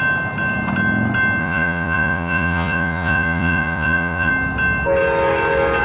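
Grade-crossing warning bell ringing steadily, about two and a half strikes a second. About four and a half seconds in, the horn of an approaching Amtrak train starts sounding a held multi-note chord.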